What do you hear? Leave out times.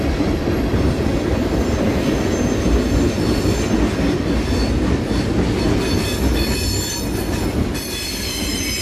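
Freight train cars rolling along the track, their steel wheels squealing on the rails.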